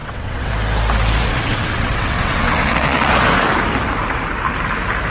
Soundscapes > Urban
Car passing Recording 40
Cars, Road